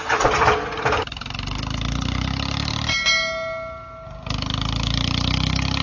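Tractor engine running with a steady low beat. It stops for about a second around the middle while a bell-like ding rings, and a short burst of noise opens the sound.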